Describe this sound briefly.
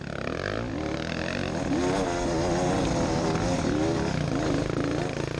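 Dirt bike engine heard close up, revving up and down as the rider works the throttle and gears along a rough trail.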